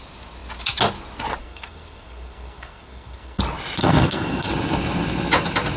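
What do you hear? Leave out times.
Kitchen scissors snipping through bacon slices.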